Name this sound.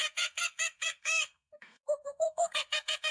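monkey; cattle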